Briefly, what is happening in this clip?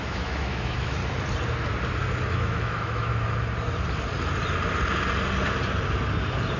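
Diesel locomotive running with a low, steady engine drone.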